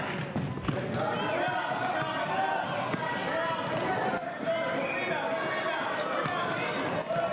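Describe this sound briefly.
A basketball being dribbled on a hardwood gym floor, amid continuous chatter and shouts from children and spectators, echoing in a large hall.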